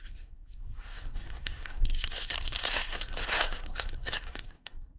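Foil wrapper of a Panini Contenders Draft Picks basketball card pack being torn open and crinkled in the hands. A dense crackling that builds about a second in, is loudest in the middle and dies away near the end.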